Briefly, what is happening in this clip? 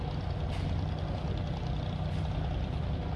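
A boat's diesel engine running with a steady low drone.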